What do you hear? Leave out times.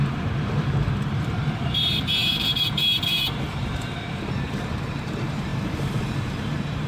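Steady low rumble of engine and road noise heard from inside a car crawling in heavy city traffic, with car horns sounding.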